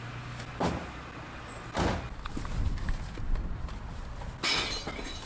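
Rubbish going into plastic street recycling containers: three sharp knocks and bangs, about half a second in, about one and a half seconds in and the loudest near the end. Street traffic hums underneath.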